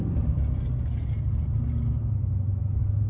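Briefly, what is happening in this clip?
2007 LBZ Duramax 6.6 L V8 turbo-diesel heard from inside the cab with the windows up: a heavy engine drone, with the KBD 63.5 mm billet-wheel turbo's whistle climbing as it spools up and falling away several times. The turbo is pretty loud.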